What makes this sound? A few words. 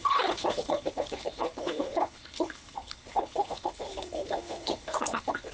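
chicken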